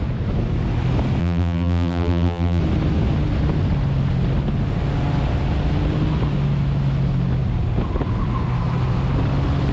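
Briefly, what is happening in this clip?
Car engine working hard through an autocross run, its pitch rising and falling with throttle and gear.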